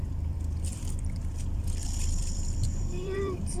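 Steady low hum of a car heard from inside the cabin, with a person's voice starting near the end.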